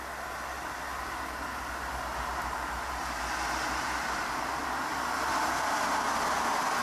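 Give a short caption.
A vehicle passing by.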